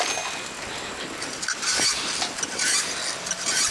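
Bicycle being ridden over a paved road, with a few light metallic clinks and rattles from the bike over the steady noise of riding.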